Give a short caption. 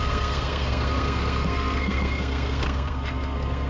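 Small engine running steadily with a low, even drone.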